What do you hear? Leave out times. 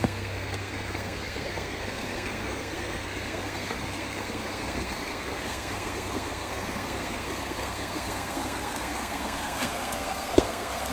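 Shallow creek running steadily over rock bedrock and small riffles. A few short knocks stand out.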